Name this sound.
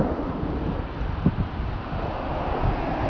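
wind noise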